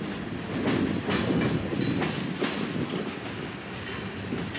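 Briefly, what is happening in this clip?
Freight train cars rolling past, steel wheels clicking over rail joints in uneven clusters over a continuous rumble.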